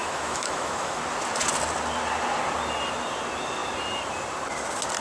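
Sharp, scattered taps and clicks of blue jays picking at and grabbing peanuts in the shell on a wooden deck rail, over a steady outdoor background hiss. Faint, thin bird chirps come in the middle.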